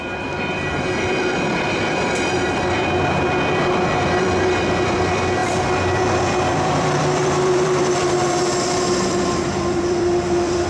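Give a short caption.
Diesel commuter train's horn sounding for a grade crossing: a long blast, a short one and another long one, over a crossing bell ringing steadily.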